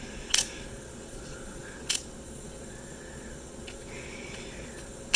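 Three sharp little clicks, spaced about one and a half to three seconds apart, as small polyhedral dice are set into the shaped slots of a wooden dice case. The last click, near the end, is the loudest.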